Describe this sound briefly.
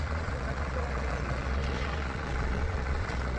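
Diesel tractor engines running steadily as a convoy drives past, a continuous low rumble.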